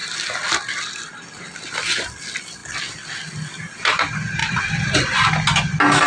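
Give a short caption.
Cardboard and bubble-wrap packaging rustling and crackling in scattered bursts as an electric madhani churner is unpacked by hand.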